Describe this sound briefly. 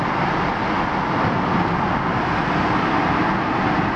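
Steady road and tyre noise with engine hum, heard from inside a car driving through a road tunnel.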